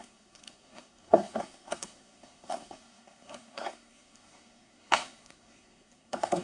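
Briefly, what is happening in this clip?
Metal hand-tool work on a Delco Remy alternator as its housing bolts are put back in: scattered sharp clicks and taps.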